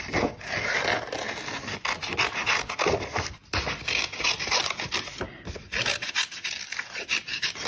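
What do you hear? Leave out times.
Small scissors cutting through patterned paper in short snips, with the paper rustling as the sheet is turned.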